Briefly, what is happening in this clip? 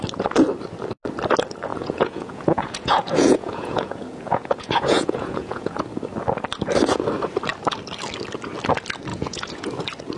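Close-up slurping and chewing of wide glass noodles in a thick sauce: repeated wet sucking as noodle strands are drawn in, with mouth smacks and chewing between.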